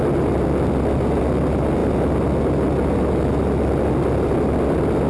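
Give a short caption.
1940 Waco biplane's engine and propeller running steadily in flight, under a heavy rush of air noise. The engine's drone shifts slightly in pitch a few times.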